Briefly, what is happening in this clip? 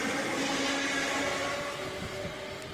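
NS Sprinter Light Train electric multiple unit accelerating past and away, its traction motors whining in several tones that climb slowly in pitch.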